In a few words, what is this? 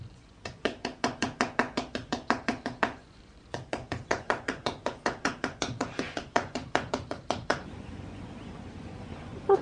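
casting flask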